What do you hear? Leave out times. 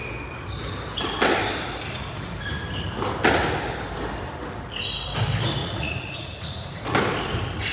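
Squash rally.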